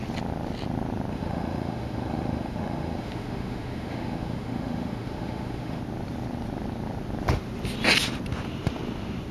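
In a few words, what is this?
kitten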